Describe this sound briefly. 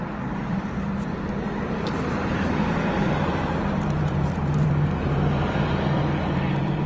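Car engine noise: a steady low hum.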